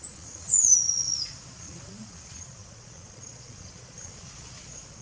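One loud, high-pitched animal call lasting about a second. It rises briefly, then glides down in pitch. A faint, steady chirring of insects runs underneath.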